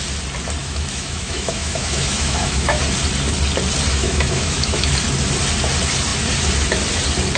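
Sliced onions sizzling in oil in a non-stick wok over a medium flame, stirred with a wooden spatula that gives light scattered taps and scrapes against the pan.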